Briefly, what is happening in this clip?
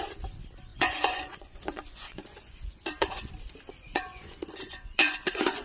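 Chicken pieces sizzling in hot sesame oil in a metal cooking pot.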